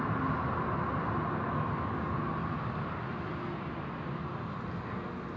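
Automatic car wash machinery running: a steady din of water spray, spinning cloth brushes and motors, with a faint whine in the first half. It gets slightly quieter toward the end.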